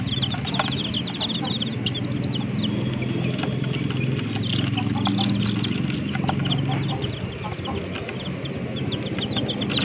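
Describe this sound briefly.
Domestic chicks peeping rapidly and continuously, with adult chickens clucking underneath.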